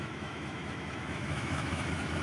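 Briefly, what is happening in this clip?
WDP-3A diesel locomotive's ALCO engine throttling up as the train pulls away from the platform.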